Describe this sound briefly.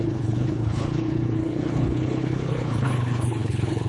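Small motorcycle engine pulling a canopied passenger carriage (a tuk-tuk) running steadily.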